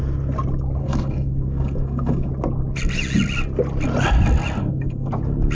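Small fishing boat's outboard motor idling with a steady low hum, and several short rushes of water or wind noise, the strongest about two and a half to four and a half seconds in.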